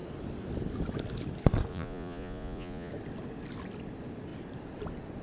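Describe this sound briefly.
Steady rush of flowing river water, with splashing from a hybrid striped bass (wiper) held by the lip and let back into the shallows.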